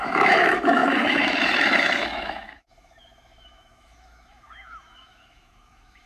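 A person roaring in imitation of a tiger: one loud, rough roar lasting about three seconds, then breaking off.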